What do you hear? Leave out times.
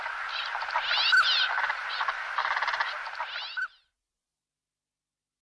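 Northern pintail ducks calling.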